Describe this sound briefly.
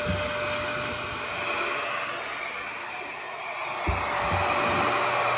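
Hair dryer blowing steadily while a child's hair is dried.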